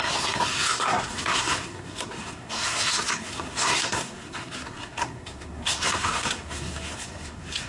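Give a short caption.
Paper sketchbook pages being turned and smoothed flat by hand, a string of irregular quick rustles and flaps.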